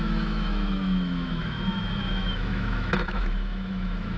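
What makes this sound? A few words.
race car engine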